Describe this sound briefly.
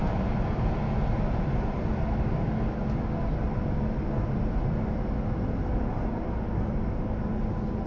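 Duewag/Kiepe B80D Stadtbahn light-rail car running along the track, heard from aboard.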